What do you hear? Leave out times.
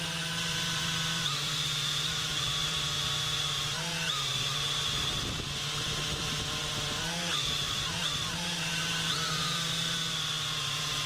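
Quadcopter drone's electric motors and propellers, heard close up from the drone's own camera: a loud, steady buzzing whine whose pitch wavers up and down as the motors change speed while it manoeuvres.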